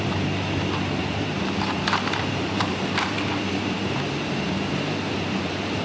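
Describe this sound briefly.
A steady, loud hum with a noisy hiss runs throughout, from a machine or ventilation in the room. Over it come a few sharp plastic clicks and clacks as the dog puzzle's tiles and pegs are nosed and pawed.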